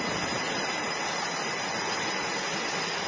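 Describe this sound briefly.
Jet aircraft engines running on a carrier flight deck after start-up.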